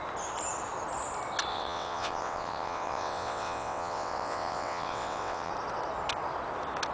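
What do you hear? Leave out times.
Woodland birds singing: scattered short chirps and trills from several birds, over a steady rushing noise, with a few faint ticks.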